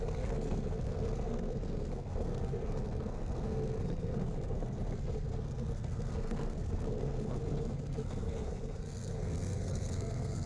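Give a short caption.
Suzuki DR650 single-cylinder dual-sport motorcycle engine pulling away and running along a dirt road, with rushing noise over the engine.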